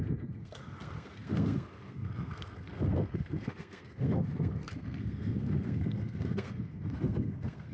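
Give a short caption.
Electric unicycle riding over a rough dirt and stone trail.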